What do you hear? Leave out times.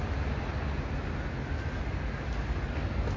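Steady road traffic, a low rumble of passing cars.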